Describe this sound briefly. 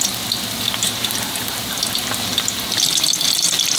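Breaded patties deep-frying in hot oil.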